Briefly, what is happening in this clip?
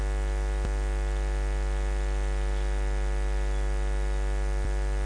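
Steady electrical mains hum, with a buzz of many evenly spaced overtones and a thin high whine above it. A few faint ticks come now and then.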